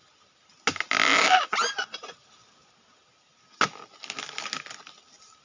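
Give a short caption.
Dodos chisel on a pole chopping into oil palm frond bases and a fruit bunch stalk: a series of sharp, cracking strikes and short splintering bursts at irregular intervals.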